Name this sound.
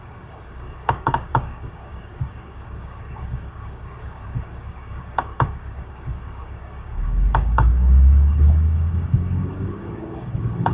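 computer mouse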